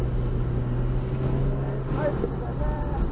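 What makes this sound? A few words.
car engine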